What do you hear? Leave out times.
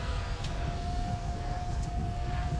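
Wind rushing over the microphone of a GoPro on a moving bicycle.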